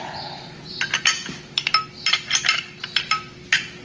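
Steel wrenches clinking against each other as one is picked out: a quick, irregular series of metallic clicks and clanks, some ringing briefly, starting about a second in.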